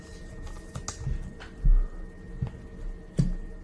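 Baseball cards handled at a table: light clicks and taps of cards being sorted and set down, with a dull thump just under two seconds in and a sharper knock about three and a half seconds in.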